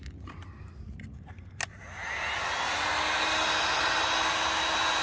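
Handheld electric heat gun switched on: a sharp click about two seconds in, then its fan spins up over about a second and runs steadily, a rush of blown air with a thin high whine and a low hum.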